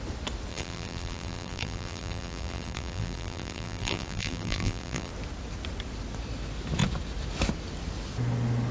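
Sparse light clicks and taps of a diecast McLaren P1 model car's small plastic and metal parts being pressed together by hand, the sharpest pair about three and a half seconds in and a few more near the end. A steady low hum begins near the end.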